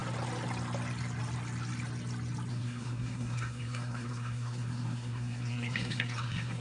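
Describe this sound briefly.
Washing machine drain pump humming steadily while it pumps water out through a drain hose whose end is wrapped in a sock lint filter, the water spilling and splashing into a utility sink.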